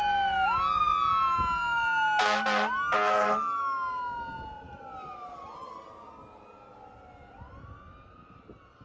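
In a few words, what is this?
fire engine siren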